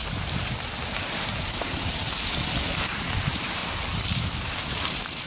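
Campfire crackling and steaks in foil sizzling on the coals: a steady hiss with small scattered crackles.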